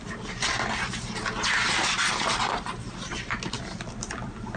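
A picture book's paper page being turned by hand: a soft rustle lasting about two seconds, with a few light clicks.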